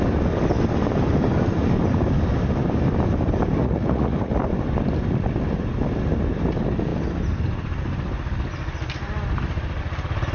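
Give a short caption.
Motorcycle engine running at low riding speed, with wind rushing over the microphone.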